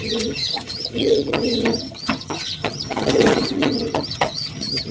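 Domestic pigeons cooing in repeated low, pulsing bouts, with high, quick chirping over them and a few sharp clicks.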